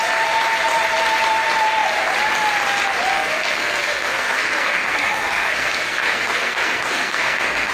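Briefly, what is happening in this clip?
Audience applauding steadily throughout.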